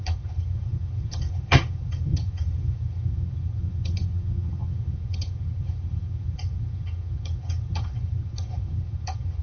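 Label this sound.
computer clicks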